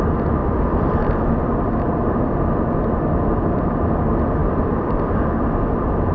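Steady road noise inside a moving car's cabin: a low, even drone of tyres and engine.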